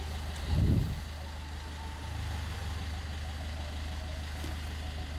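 Car subwoofer playing a steady low bass test tone, getting a little louder partway through as the amplifier gain is turned up. There is a short thump about half a second in.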